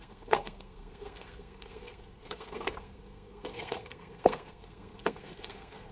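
Hard cast-resin orgonite pucks knocking against one another and the cardboard box as they are popped out of a silicone mould and packed, a handful of short sharp knocks, the loudest about four seconds in.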